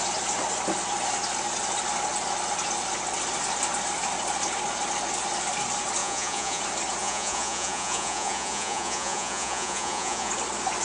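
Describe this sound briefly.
Water circulating steadily in a turtle and catfish tank, a continuous splashing trickle like a pump or filter return, with a faint steady hum beneath.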